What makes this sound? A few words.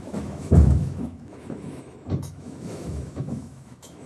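horse hooves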